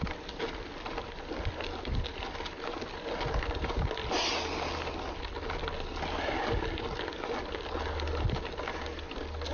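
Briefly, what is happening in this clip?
Gravel bike tyres crunching over a loose gravel surface, with many small rattling clicks and a steady low wind rumble on the microphone.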